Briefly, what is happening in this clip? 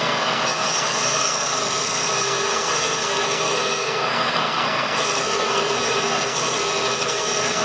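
Colchester metal lathe running steadily while a homemade ball-turning cutter shaves a spinning brass workpiece.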